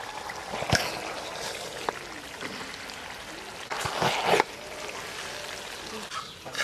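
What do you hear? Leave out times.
Pot of pulao with pangasius fish fat cooking on the fire: a steady watery bubbling hiss.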